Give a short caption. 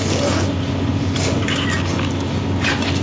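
A knife cutting into a whole red sea bream (tai) on a wooden board, with scattered crunching and scraping sounds as the blade works through scales, flesh and fin bones behind the head. A steady low hum runs underneath.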